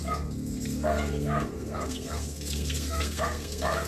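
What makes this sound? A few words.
water tap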